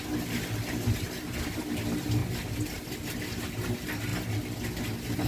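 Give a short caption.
Thunderstorm ambience.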